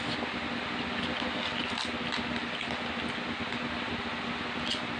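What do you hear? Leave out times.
Close-up eating sounds: chewing fried chicken and rice with a plastic spoon, with a few scattered sharp clicks and smacks over a steady low hum.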